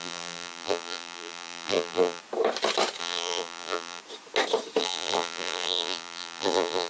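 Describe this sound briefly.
Plastic and wooden marble-run pieces being handled and fitted together: scattered clicks, knocks and light rattles as track sections and stacking bricks are set in place.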